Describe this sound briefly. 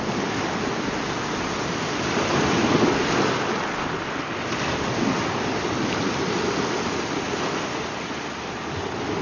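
Ocean surf breaking over rocks.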